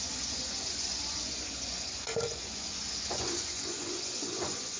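Hot oil sizzling steadily as stuffed dough parcels (kumbalanga pathiri) deep-fry in a steel pan, with a single sharp click a little over two seconds in.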